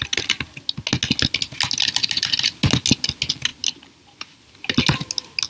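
Typing on a computer keyboard: a quick run of key clicks, a pause of about a second past the middle, then a few more keystrokes near the end.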